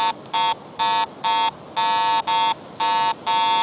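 Garrett AT Pro International metal detector giving its low iron tone in Standard mode as the coil sweeps over an iron square nail: about nine short beeps of one steady pitch, two or three a second. The low tone marks the target as iron.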